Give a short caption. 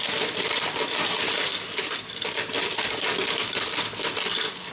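Cereal flakes poured from a plastic bag into a glass mug: a dense crackle of rustling plastic and flakes dropping onto the pile.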